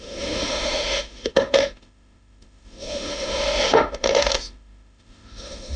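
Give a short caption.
A thin blade slicing down through a block of kinetic sand.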